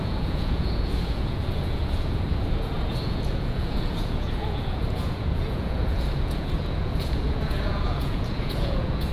台灣高鐵台中站, Taiwan - Station hall
at the Station hall